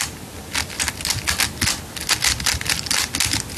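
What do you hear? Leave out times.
Dayan Megaminx (non-ridged) being turned fast by hand during a solve: irregular runs of plastic clicks as its faces snap round, coming in quick clusters with short pauses between.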